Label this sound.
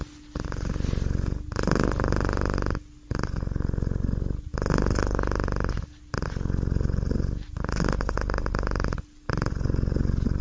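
cat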